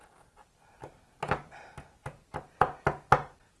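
A fist pounding a plaster dig-kit block against a wooden tabletop to break it open: about eight sharp knocks over two seconds, starting about one and a half seconds in.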